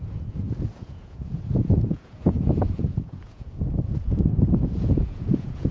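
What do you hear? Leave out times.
Wind buffeting the microphone in uneven gusts, a low rumble that rises and falls.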